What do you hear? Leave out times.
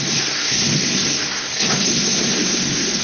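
Bathroom sink faucet running steadily while water is splashed onto the face by hand to rinse off cleansing oil.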